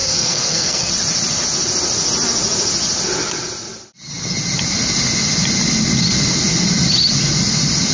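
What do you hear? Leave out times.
A steady, high-pitched chorus of summer insects.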